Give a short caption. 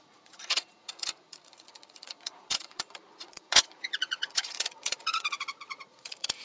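Metal clicks and clinks of hand tools at a table saw's blade and arbor.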